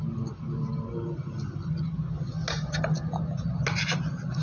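Metal spoon scraping and clicking against a plastic plate, with a few sharp clicks past the halfway point, over a steady low hum.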